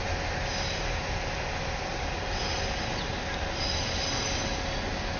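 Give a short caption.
JR 115 series electric train coming slowly into the station over curved track and points, a steady low rumble with faint high wheel squeals coming and going several times.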